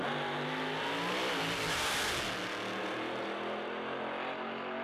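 Supercharged dragster launching from the start line and accelerating hard down the strip. Its engine noise swells to a peak about two seconds in and then eases as the car pulls away.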